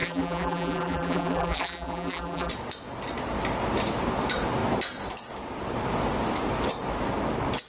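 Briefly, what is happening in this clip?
Hand-tool work on the steel wheel-kit brackets of a router table stand.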